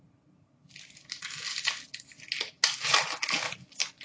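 Foil wrapper of an Upper Deck SP Authentic hockey card pack crinkling and rustling in the hands, in a run of bursts starting about a second in.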